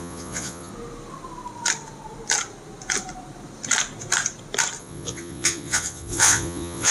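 Layers of a 3x3 speed cube being turned by hand through an algorithm, a string of light, separate plastic clicks, one per move. Near the end there is a much louder burst of sound.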